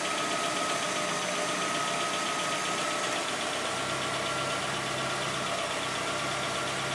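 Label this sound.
car engine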